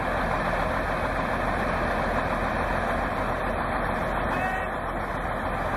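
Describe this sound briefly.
Steady, dense engine noise from a vintage Caterpillar D8 crawler bulldozer and a line of off-road SUVs pulling against each other under load in a tug-of-war.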